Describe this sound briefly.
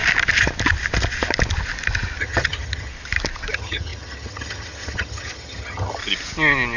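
Rustling and scattered sharp clicks from the camera and gear being handled close to the microphone.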